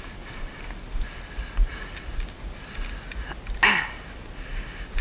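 Heavy, labored breathing of a tired runner climbing a grassy slope, over irregular low thumps of footfalls jostling the body-worn camera. About three and a half seconds in comes one loud voiced exhale that falls in pitch.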